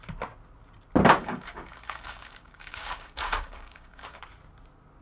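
Crinkling of a shiny foil trading-card pack wrapper being handled and opened by hand, in a few short bursts, the loudest about a second in and another cluster past the middle.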